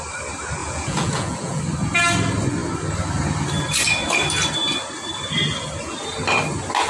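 A vehicle horn toots briefly about two seconds in, over the low rumble of passing traffic. Several sharp metal clinks follow as the cylinder head of a Honda Shine engine is worked loose and lifted off.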